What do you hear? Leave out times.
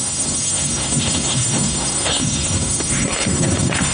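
Dobermans eating from a steel bowl.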